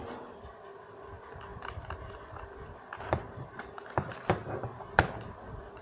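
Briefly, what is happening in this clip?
Scissors snipping a plastic candy packet, with crinkling of the wrapper and scattered sharp clicks.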